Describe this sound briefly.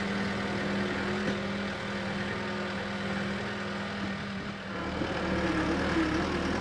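Diesel engines of a John Deere compact track loader and a Bobcat mini excavator running and working, the engine note shifting several times.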